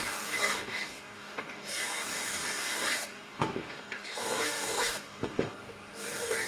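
Electric drill spinning a bit in the bolt holes of an aluminium sump pan, drilling out hardened old silicone. It runs in four short bursts of a second or two each, with light knocks between them.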